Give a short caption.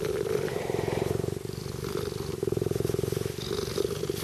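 Tonkinese cat purring steadily right at the microphone, a continuous fast-pulsing rumble.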